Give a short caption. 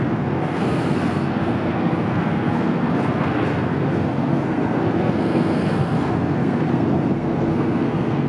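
A car ferry's engines running steadily as it manoeuvres away from the berth: a constant low hum with a rumbling drone, over wind on the microphone.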